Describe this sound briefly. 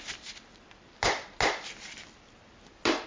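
Sharp blows knocking the old wooden handle out of a steel hammer head.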